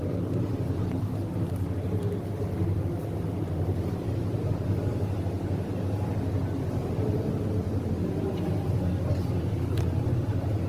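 A steady low hum and rumble, even and unbroken, with a faint click or two near the end.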